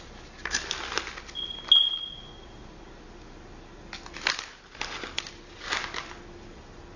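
Plastic pouch of bacon bits crinkling in several short bursts as the bits are shaken out by hand. About one and a half seconds in, the loudest moment: a sharp click with a brief high-pitched chirp that fades away.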